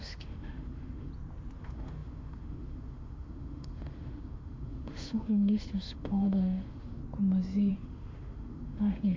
tree crown poems, Piramida - sun eclipse, spring equinox, spoken words
Maribor, Slovenia, 20 March 2015